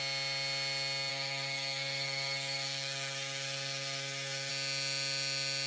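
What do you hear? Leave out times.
Small airbrush compressor humming steadily while the airbrush blows air over freshly stencilled nail paint to dry it, a hiss of air above the hum that shifts a few times.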